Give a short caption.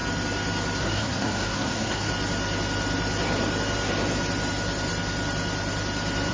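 CNC horizontal boring mill rough-milling a titanium bar with a face-milling cutter under coolant spray: a steady machining noise with a constant whine.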